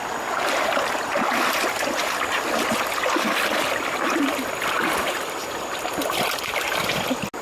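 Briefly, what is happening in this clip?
River water sloshing and splashing in uneven swells as a person wades through a shallow current pushing a large floating iron pan.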